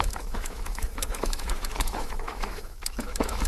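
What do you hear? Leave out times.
Mountain bike descending a downhill trail: a dense, irregular clatter of knocks and rattles as the bike bounces over rough ground, over a steady low rumble.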